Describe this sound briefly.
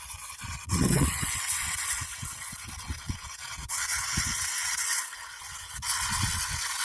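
PXB-7 spirit box sweeping through radio frequencies.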